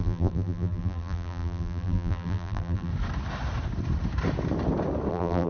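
Wind buffeting the microphone of a phone carried by a skier moving downhill, a steady low rumble, with the hiss of skis sliding over packed snow that grows louder near the end.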